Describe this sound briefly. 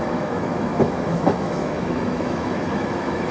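A rake of Mark 4 coaches running past at platform level: a steady rumble with wheels clicking over rail joints at uneven intervals.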